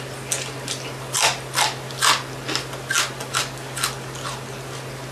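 Crispy whole fried tilapia crunching and crackling as it is torn apart by hand and chewed: about half a dozen sharp, irregular crackles, over a faint steady hum.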